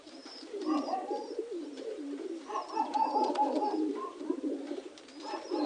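Domestic pigeons cooing faintly, several low warbling coos one after another, with faint short high chirps over them.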